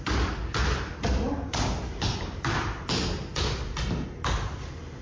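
Footsteps, a steady run of sharp, hard-soled steps at about two a second.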